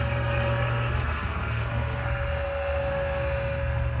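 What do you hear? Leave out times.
64 mm electric ducted fan of a scratch-built RC F-117 jet flying overhead: a steady whine that drifts slightly up and down in pitch as it passes, with a low rumble underneath.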